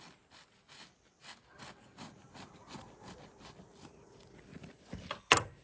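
Knife sawing through a large round homemade loaf of bread in repeated short strokes, followed by one sharp knock near the end.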